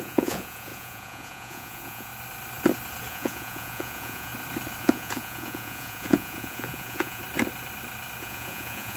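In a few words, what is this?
plastic figure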